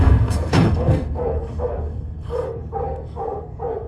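Rottweiler barking fiercely and repeatedly, about three barks a second, after a couple of heavy thuds in the first second.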